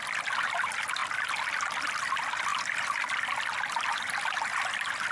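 Steady sound of running water, like a small stream trickling and babbling.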